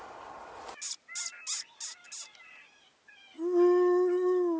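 Coyote calling: a few short, sharp yips, then one long, steady howl-like call of over a second.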